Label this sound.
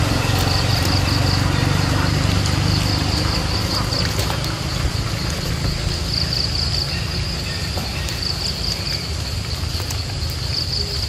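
insects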